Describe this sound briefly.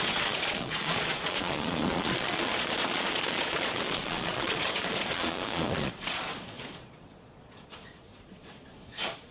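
Potting soil pouring and sliding out of a plastic bag into a ceramic pot.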